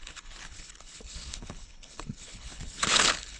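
Soft scraping, crackling and small clicks of soil and dry leaf litter as a gloved hand digs a red Russula mushroom out from under a fallen log with a small blade, with one louder rustling scrape about two and a half seconds in.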